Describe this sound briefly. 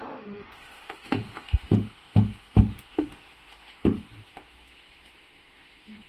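Cooking sounds: a run of irregular knocks and clatters, likely utensils working a pot, over a faint steady hiss.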